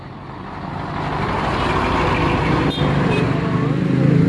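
A heavy diesel truck passing close by at low speed, its engine and tyre noise swelling over the first two seconds and staying loud. There is a short sharp click about three seconds in.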